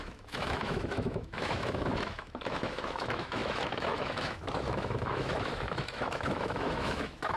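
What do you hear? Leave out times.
An old wooden boathouse and its cedar shake roof cracking, splintering and crushing as it is broken into rubble: a loud, continuous run of breaking wood with a few brief lulls.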